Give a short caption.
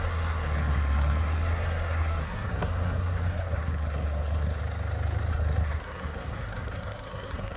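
A 4x4's engine running at low revs as it crawls down a rocky, rutted lane.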